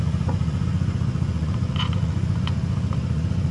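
A steady low mechanical drone with a fast flutter, like a motor or engine running, with a few faint clicks about one and a half to two and a half seconds in.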